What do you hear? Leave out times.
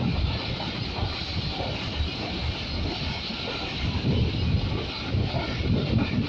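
Passenger train coach running at speed, heard from an open window: a steady rushing noise with irregular low rumbling and knocking from the wheels and carriage.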